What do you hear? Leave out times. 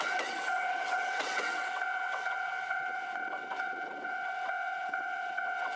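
A Japanese level crossing's warning bell rings steadily over the rumble and wheel clatter of a Kintetsu 5200-series and 1253-series express running through and pulling away.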